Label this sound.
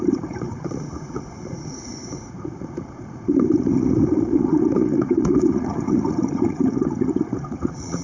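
scuba regulator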